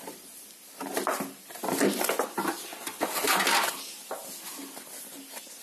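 Irregular rustling and light knocks of caps being handled and pulled out of a front-loading washing machine drum.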